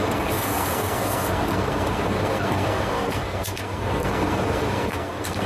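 Whiteboard eraser wiping marker off a whiteboard, with several sharp clicks, the loudest about three and a half and five seconds in, over a steady low hum.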